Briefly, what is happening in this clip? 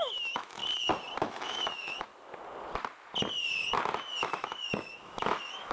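A consumer fireworks finale board going off.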